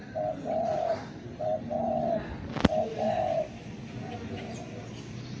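Spotted dove cooing: low two-part phrases, a short note then a longer one, repeated about every second and a quarter, with the cooing fading a little before three and a half seconds in. A single sharp click sounds about two and a half seconds in.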